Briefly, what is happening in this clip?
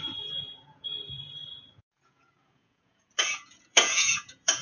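Steel kitchenware clanking.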